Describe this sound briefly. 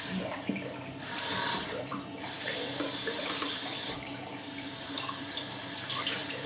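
Bathroom sink tap running.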